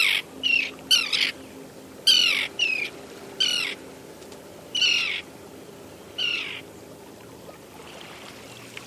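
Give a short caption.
Light waves lapping and sloshing against boats, a soft steady wash.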